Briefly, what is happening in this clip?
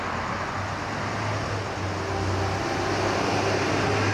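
Steady outdoor traffic noise.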